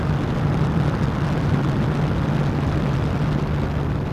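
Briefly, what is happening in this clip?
S650APM hexacopter's six electric motors and propellers running steadily in flight, heard from the camera mounted on the craft, with a rush of air noise.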